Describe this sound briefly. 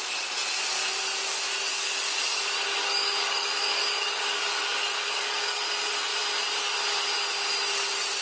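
DeWalt table saw running with a steady motor whine as a mahogany piece is cut against a stop block.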